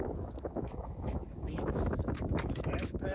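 Wind buffeting the microphone in a steady low rumble, with brief indistinct speech.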